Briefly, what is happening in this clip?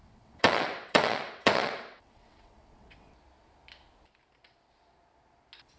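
Hammer blows at an uneven pace: two lighter knocks.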